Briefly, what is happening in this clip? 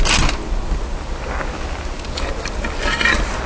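Kitchen knife cutting through a whole baked eel on a wooden chopping board: irregular knocks of the blade on the board, with scrapes and clicks of the knife and spatula, a few knocks much sharper than the rest.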